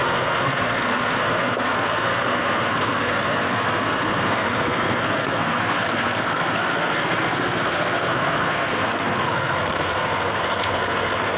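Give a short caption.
T-25 Vladimirets tractor's two-cylinder air-cooled diesel engine running loudly and steadily.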